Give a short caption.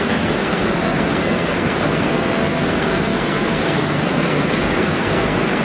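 Palm oil mill machinery running: a steady, even roar with no distinct knocks or rhythm.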